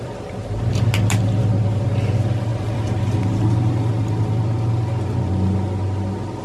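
A low, steady mechanical hum that swells about half a second in and eases off near the end, with a few sharp clicks as it begins.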